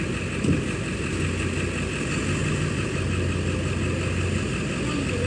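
Truck engine running steadily, with one sharp thump a little under a second in.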